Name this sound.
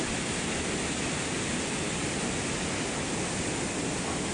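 river rapids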